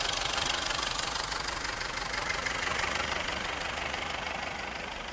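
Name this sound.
tractor engine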